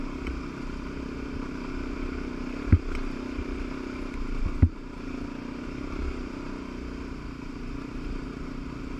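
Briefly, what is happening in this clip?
Dirt bike engine running at a low, fairly steady speed on a rocky trail, with a few sharp knocks and some clatter as the bike rides over rocks.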